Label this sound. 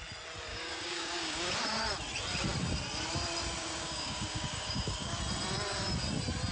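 quadcopter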